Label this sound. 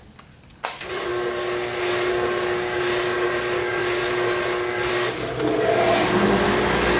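spindle sander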